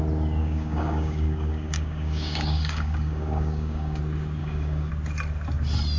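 A Weller 100-watt transformer soldering gun humming steadily with its trigger held while it heats solder on an XT90 connector. The hum ends with a sharp click near the end.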